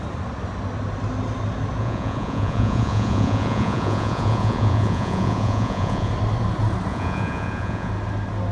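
A D2-class Melbourne tram, a Siemens Combino, passing close by with a steady low electric hum that swells as it goes past mid-way and then eases, over street traffic noise.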